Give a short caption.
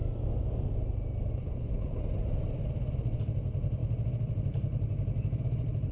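Sport motorcycle engine running steadily under way, heard from the rider's seat, with a constant low engine note and road and wind noise over it.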